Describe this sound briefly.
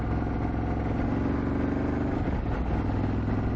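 2018 Ducati Scrambler 1100's air-cooled L-twin engine pulling under acceleration, heard from the rider's seat.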